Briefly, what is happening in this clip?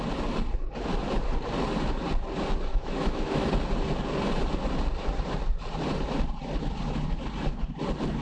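In-car noise of a 2014 Subaru BRZ at around 100 mph on a racetrack straight, picked up by a windshield-mounted dashcam: engine, tyre and wind noise with a heavy low rumble. The noise is rough and uneven, with brief dips.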